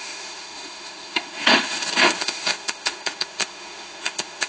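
Playing cards being thumbed and flicked off a deck in the hands: two louder snaps a second or so in, then a run of light, quick clicks.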